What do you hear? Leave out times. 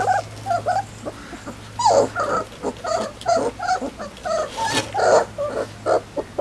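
A litter of three-week-old standard poodle puppies whimpering.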